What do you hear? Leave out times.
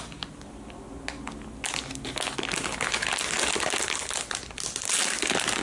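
Clear plastic packaging bag crinkling as hands open it and pull out a foam squishy toy.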